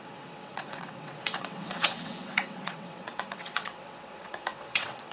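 Computer keyboard keys being pressed in short, irregular clicks, starting about a second in.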